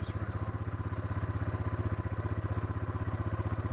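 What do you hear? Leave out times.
Side-by-side off-road vehicle's engine running steadily with a fast, even low putter.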